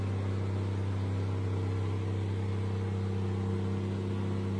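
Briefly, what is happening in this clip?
Heavy logging truck's diesel engine working hard as the loaded truck pulls through deep mud.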